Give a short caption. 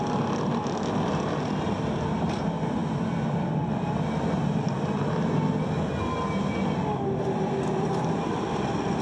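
2019 Bobcat T740 compact track loader running and driving on gravel: its diesel engine working under load.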